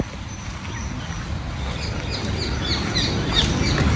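Small birds chirping outdoors: short, high calls that fall in pitch, coming several times a second from about halfway through, over a low rumbling noise that slowly grows louder.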